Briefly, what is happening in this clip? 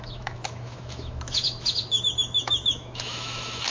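Small birds chirping and trilling again and again, with light clicks of metal parts being handled.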